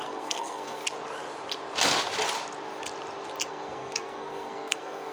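Scattered soft clicks and a brief rustling crunch about one and a half seconds in, close to the microphone, over a steady low hum.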